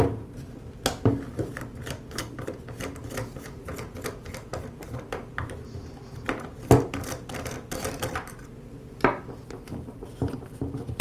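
Plastic clicks and knocks from a Ryobi string trimmer head being taken apart by hand, as the bump knob is twisted off and the spool lifted out. Runs of small quick clicks with a few louder knocks.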